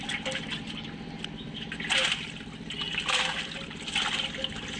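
Water splashing and dripping in short bursts as fish are pulled out of a wet cast net, loudest twice near the middle, over a steady low hum.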